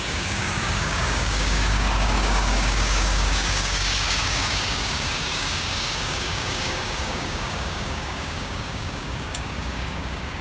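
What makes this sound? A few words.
passing car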